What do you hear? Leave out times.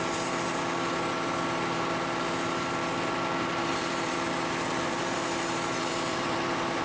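Hydraulic pile extractor and its power unit running steadily.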